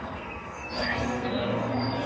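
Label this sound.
breathing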